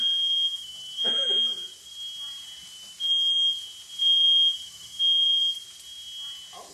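Smoke alarm sounding: a high, piercing single-tone beep about half a second long, repeating, with three beeps in a row near the middle and then a pause. It has been set off by smoke from cooking on a gas stove.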